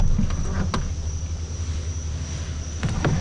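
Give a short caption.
Knocks and rustles of a rod, spinning reel and small boat being handled while fishing.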